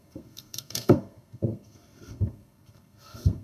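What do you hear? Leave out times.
Kitchen knife cutting through a raw carrot on a plastic cutting board.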